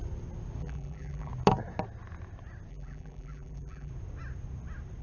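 A bird calling over and over in short, quick calls, a few a second. About one and a half seconds in come two sharp knocks close together, the loudest sounds here, with a steady low rumble underneath.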